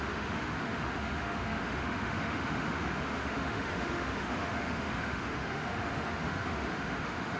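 MacNeil tunnel car wash equipment running in a steady, loud rush around a car on the conveyor.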